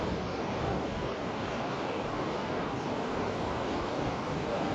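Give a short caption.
Ocean surf breaking and washing onto a beach.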